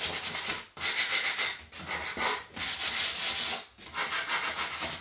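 Hand sanding block scrubbing quickly back and forth over the painted wooden leg of a cabinet in short spells with brief pauses, distressing the dry paint so the corners wear back toward the wood.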